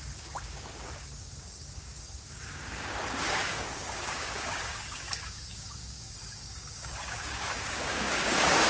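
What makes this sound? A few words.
sea waves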